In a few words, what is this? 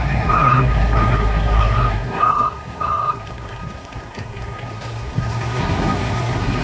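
dump truck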